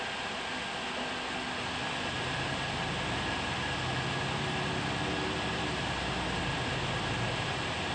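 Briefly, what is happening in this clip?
Heuliez GX 137 city bus standing at a stop, running at idle: a steady hum with a faint high whine.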